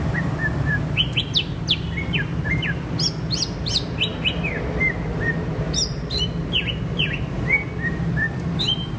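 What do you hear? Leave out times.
Caged male green leafbird (cucak ijo) singing: fast runs of sharp chirps and quick falling whistles, in phrases broken by short pauses, over a low steady hum.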